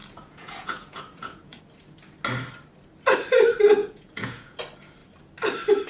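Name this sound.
voice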